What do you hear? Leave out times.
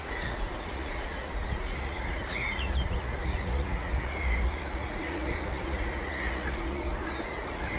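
Outdoor ambience: scattered short bird calls and chirps over a constant low rumble.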